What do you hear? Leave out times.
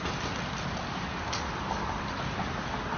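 Outdoor background noise, a steady low rumble, with a few sharp clicks or taps.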